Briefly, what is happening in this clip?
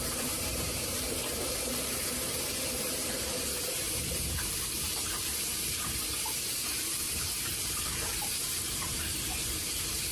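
Tap water running steadily into a sink, starting and stopping abruptly, with a few light knocks along the way.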